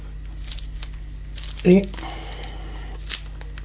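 A few short, crisp crinkling rustles as latex-gloved hands knead two-part epoxy putty and pick stuck bits of plastic film off it, over a low steady hum.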